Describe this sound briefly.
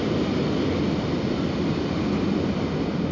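A slow freight train of open aggregate wagons rumbling away as its last wagon clears.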